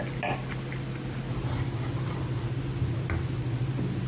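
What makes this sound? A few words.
spatula stirring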